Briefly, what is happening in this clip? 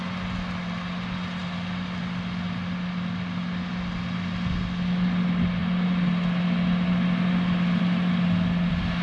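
John Deere 8245R tractor's diesel engine running steadily under load while pulling a Case IH chisel plow, growing louder as the tractor approaches.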